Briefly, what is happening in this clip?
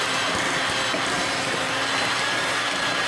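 Electric hand mixer running with its beaters in a saucepan of boiled potatoes, mashing them.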